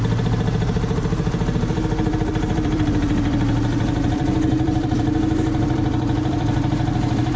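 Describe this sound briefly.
Old Lanz tractor engine running steadily with a rapid, even pulse. Its speed shifts slightly a few times as the tractor is driven slowly.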